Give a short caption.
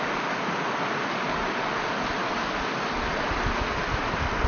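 Shallow stream flowing over rocks and stones, a steady rushing sound.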